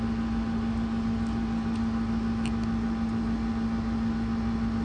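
A steady low hum over even background noise, with a few faint small ticks.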